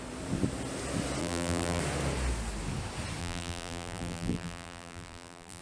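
A low rumbling noise swells for a few seconds and then fades, with a few short thumps, one near the start and one about four seconds in.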